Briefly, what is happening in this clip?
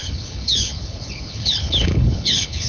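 White-eyes chirping at the nest: a near-continuous stream of short, high, downward-sliding chirps.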